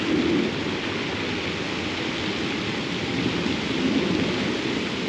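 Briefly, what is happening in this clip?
Steady rushing noise of the kind falling or splashing water makes.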